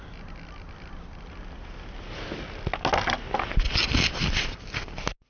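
Close-up handling noise: a run of clicks, knocks and crunching rustle starts about three seconds in, after a faint steady hiss. It cuts off suddenly near the end.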